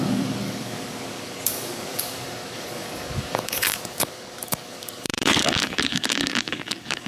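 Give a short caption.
Microphone handling noise.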